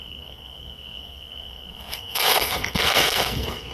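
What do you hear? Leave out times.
Footsteps pushing through forest undergrowth, brush and leaf litter crunching and swishing with each stride at a walking pace.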